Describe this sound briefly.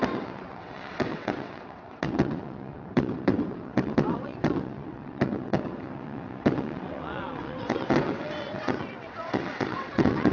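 Aerial fireworks display: a continual run of sharp bangs and crackling bursts, irregularly spaced, some in quick clusters.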